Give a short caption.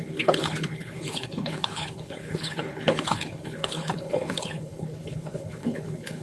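A fishing reel being cranked while playing a hooked fish, giving irregular clicks and ticks over a steady low hum.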